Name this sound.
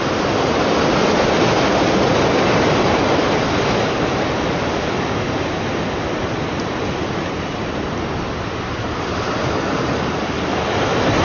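sea waves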